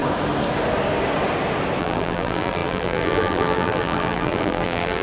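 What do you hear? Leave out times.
Steady, even background rush of a large indoor mall atrium, such as air-conditioning and ventilation noise, with no distinct events.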